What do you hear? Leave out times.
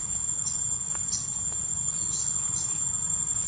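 Steady high-pitched drone of insects in tropical tree canopy, with scattered short high chirps and a couple of brief rising whistles over a low rumble.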